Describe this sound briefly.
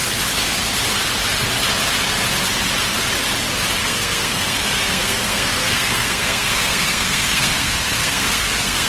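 Model trains running on a layout's track.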